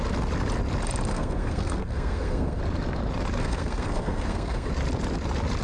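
Wind rushing over an action camera's microphone, with knobby tyres rolling over a dry dirt trail as a mountain bike descends at speed. The noise is loud and steady throughout.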